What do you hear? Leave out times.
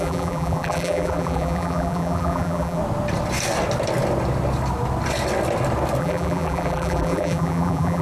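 Plastic ball-in-track cat toy being batted by a kitten: irregular clicks and rattles of the ball knocking in the plastic track, in small clusters, over a low steady background rumble.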